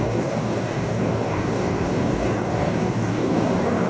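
Indian Air Force Mi-17 transport helicopter's main rotor and twin turboshaft engines running loud and steady as it climbs away just after lift-off.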